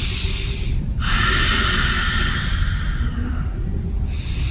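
A man breathing slowly and deeply through a held yoga stretch, each breath a soft hiss: one ends about a second in, a longer one lasts about two seconds, and another begins near the end.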